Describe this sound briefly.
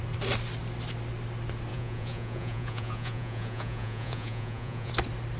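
Topps Chrome baseball cards being sorted by hand, with soft slides and flicks of the glossy card stock and a few faint clicks, over a steady low hum.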